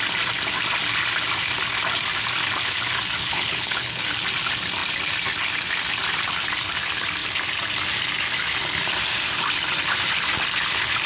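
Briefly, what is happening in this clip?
Chicken pieces deep-frying in hot oil in a metal pan.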